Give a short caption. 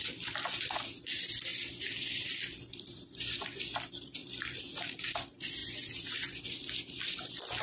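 Gloved hands rubbing a thick marinade into a raw whole chicken.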